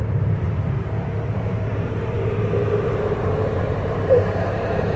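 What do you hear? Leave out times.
Rear-mounted Cummins L9 diesel engine of an IC RE school bus idling, a steady low rumble heard inside the bus cabin.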